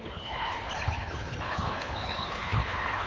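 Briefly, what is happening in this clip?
Volleyball hits during an indoor rally: sharp smacks of the ball off hands and arms.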